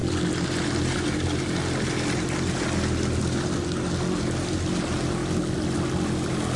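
Personal watercraft (jet ski) engine running at a steady, unchanging speed, with a hiss of water over it.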